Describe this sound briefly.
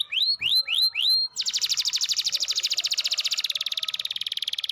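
Domestic canary singing loudly in long phrases with short pauses. The phrases mix quick rising chirps, long even rolling trills, runs of sweeping notes and very fast high buzzy trills.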